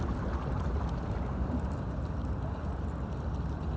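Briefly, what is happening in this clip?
Steady rush of sea water at the shoreline.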